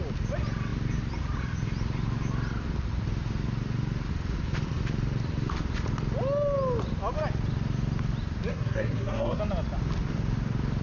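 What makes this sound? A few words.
tennis ball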